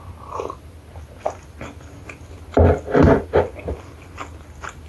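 A person eating soft sweet bread and drinking from a mug: faint chewing and mouth clicks, with two much louder short bumps a little under three seconds in.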